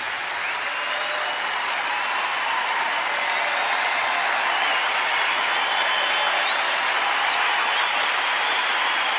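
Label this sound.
applause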